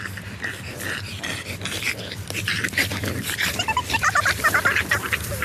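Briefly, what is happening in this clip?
French bulldogs tussling over a ball on sand and dry leaves.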